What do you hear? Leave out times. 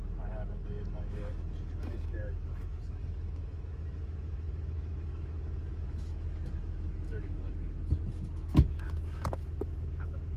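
Steady low machine hum inside a Snap-on tool truck, with faint talk in the background and scattered clicks and knocks of items being handled.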